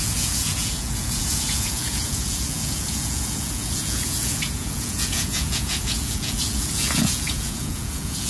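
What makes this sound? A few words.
water spray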